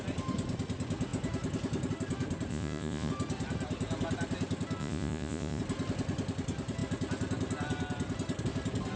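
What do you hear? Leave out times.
Engine of a small motorized fishing boat running steadily under way, a fast even pulsing that holds at one speed.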